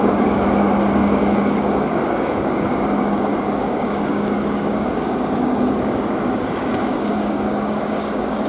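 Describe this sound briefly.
A boat engine running with a steady hum that holds one pitch, over an even wash of noise.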